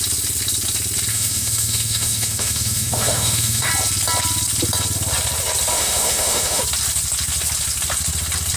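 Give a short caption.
Cooking oil sizzling and crackling in a wok over a gas stove, with many small pops throughout, over a steady low hum.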